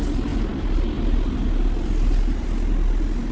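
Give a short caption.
Steady low rumble inside a light-rail tram car standing still.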